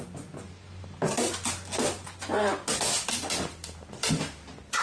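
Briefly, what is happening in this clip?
Runs of quick, sharp clicks and taps from a pet crow working its bill on a toy paper banknote and a wooden board.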